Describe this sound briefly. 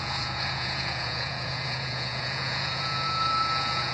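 A CSX freight train rolling past mixed with road traffic: a steady rumble and hiss.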